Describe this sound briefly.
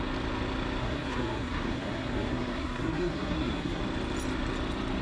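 RV's onboard generator running steadily, a constant engine drone with a steady hum.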